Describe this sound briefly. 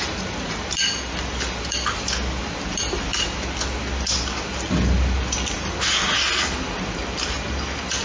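Chopsticks clicking and scraping against a ceramic bowl of rice and toppings in many short, irregular taps, mixed with close-up chewing and eating sounds.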